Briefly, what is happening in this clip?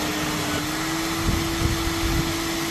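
Benchtop drill press running with a steady hum as its twist drill cuts pin holes through a MagnaCut steel knife blank.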